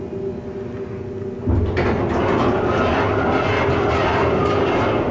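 Stainless-steel doors of a 1998 Dover hydraulic elevator sliding open with a steady rumbling rush, starting suddenly about one and a half seconds in, after a faint steady hum.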